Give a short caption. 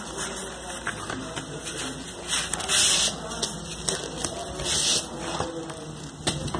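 A vinyl LP being unpacked by hand: the cardboard album jacket and paper inner sleeve rustle and crinkle in irregular bursts as the record is slid out and handled, with occasional light clicks.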